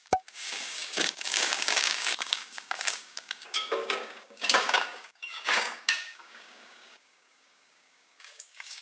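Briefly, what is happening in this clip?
Plastic instant-noodle packets crinkling in irregular bursts as a hand rummages through them. After a short pause, frozen dumplings sizzle steadily in an oiled frying pan.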